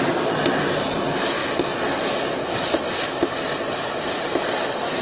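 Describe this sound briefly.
Oxyacetylene cutting torch hissing steadily as it cuts through the cotter pin in an excavator's steel-track master pin, with scattered sharp pops.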